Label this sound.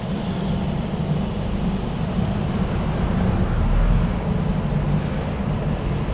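car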